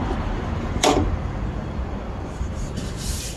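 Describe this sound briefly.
WEN 4-by-36-inch belt and disc sander running with a board held on the belt.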